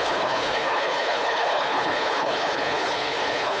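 Steady running noise of a moving passenger train, heard from inside a sleeper compartment: an even rush of wheels on rail and carriage noise.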